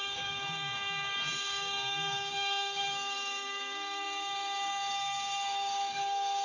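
CNC wood router spindle whining steadily at full speed while its bit cuts a groove into an MDF board. Lower motor tones rise and fall as the gantry moves, and a short hiss comes about one and a half seconds in.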